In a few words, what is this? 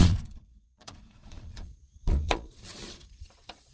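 car door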